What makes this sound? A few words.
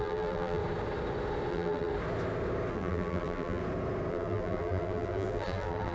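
truck engine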